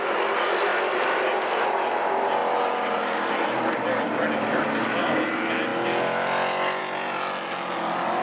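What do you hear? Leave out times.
Pro Truck race trucks' engines running hard at racing speed, loud.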